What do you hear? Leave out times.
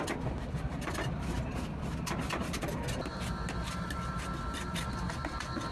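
Metal spatulas scraping, chopping and tapping on the steel cold plate of a rolled-ice-cream machine as ice-cream mix is spread and worked, in irregular sharp clicks over a steady low hum.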